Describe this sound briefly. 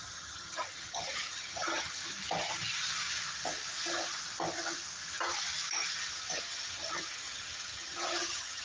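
Bottle gourd pieces sizzling in oil in a non-stick kadai while a steel spoon stirs them, scraping and tapping against the pan many times.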